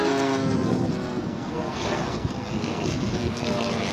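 Piston engines and propellers of large-scale radio-controlled model WW2 fighter planes flying overhead, more than one engine note heard at once, the notes drifting slightly in pitch as the planes move.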